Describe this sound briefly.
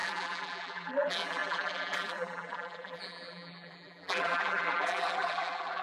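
A rally of paleta cuir (Basque pelota played with a leather ball and wooden bats).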